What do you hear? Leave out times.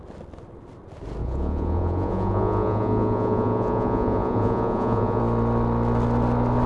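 2021 Yamaha NMAX 125 scooter's single-cylinder four-stroke engine and stock exhaust under way.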